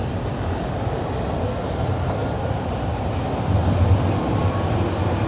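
De Havilland Canada Dash 7 four-engine turboprop airliner running: a steady low rumble with a thin high whine that slowly rises in pitch, growing somewhat louder about two-thirds of the way through.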